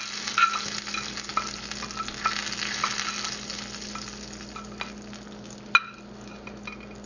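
A hot-oil tempering of mustard seeds and urad dal sizzling and crackling as it settles on top of a bowl of sambar. The sizzle fades away over about six seconds, with a single sharp click about six seconds in.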